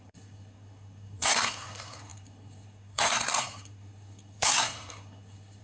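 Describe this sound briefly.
Spring-loaded plastic toy bus garages triggered one after another.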